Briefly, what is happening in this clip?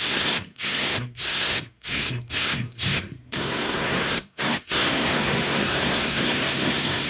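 Airbrush, a Harder & Steenbeck Infinity CR Plus with a 0.3 mm nozzle, hissing as it sprays dark shading ink.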